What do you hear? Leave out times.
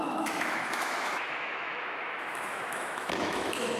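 Table tennis ball clicking off bats and table.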